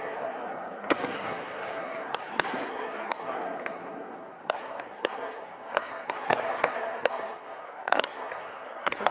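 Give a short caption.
Aerial fireworks show: a dense run of sharp bangs from bursting shells, over continuous crackling.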